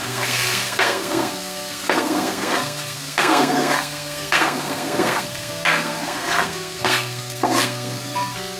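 Onion-tomato masala sizzling in a kadai as a knife scrapes chopped boiled egg off a plastic cutting board into the pan, about one scraping stroke a second.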